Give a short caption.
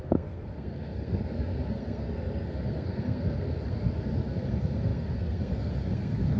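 Siemens Avenio low-floor tram passing close by.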